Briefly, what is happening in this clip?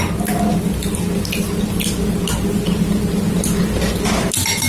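Metal spoon and fork clinking and scraping against a glass bowl of noodle soup, in scattered sharp clinks, over a steady low hum.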